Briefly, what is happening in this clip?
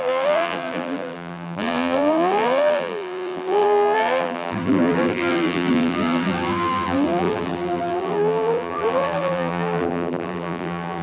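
A Lexus LFA's V10 revs in quick rising and falling sweeps.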